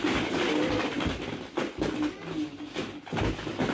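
Hollow plastic ball-pit balls tumbling out of a mesh bag and clattering against each other and onto the floor of an inflatable pool: a run of quick, irregular light knocks.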